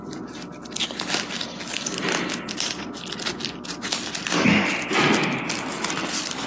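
Clear plastic sleeves and paper prints crinkling and rustling as they are handled and shifted on a table: irregular crackles throughout, with a louder stretch of crinkling about four and a half seconds in.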